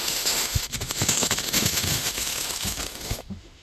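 Close crinkling, crackling rustle with many small snaps, cutting off abruptly about three and a half seconds in.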